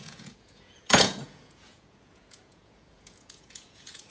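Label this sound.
knife chopping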